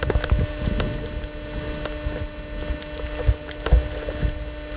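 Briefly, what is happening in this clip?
Underwater sound around a camera as sea lions swim close: a steady hum under a wash of water noise, broken by scattered sharp clicks and low thumps of water and bubbles moving past.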